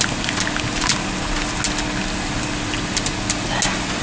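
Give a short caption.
A plastic ladle and tea bowls being handled as tea is poured: scattered light clicks and knocks, about half a dozen, over a low steady hum.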